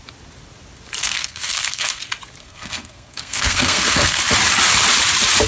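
Plastic packaging crinkling as it is handled: a few short rustles starting about a second in, then steady crinkling through the last two seconds or so.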